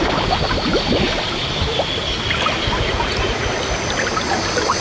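River water trickling and lapping, with many small splashy ticks, over a steady high-pitched hum; a second, higher hum comes in about halfway.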